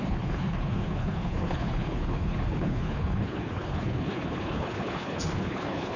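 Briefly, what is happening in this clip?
Wind noise on the microphone over a steady low rumble on the open deck of a moored car ferry.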